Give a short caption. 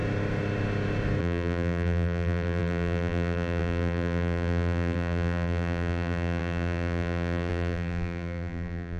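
Detroit Diesel 6V92 two-stroke V6 diesel in a 1980 GMC Brigadier dump truck, heard from inside the cab, pulling hard uphill under full load at steady revs.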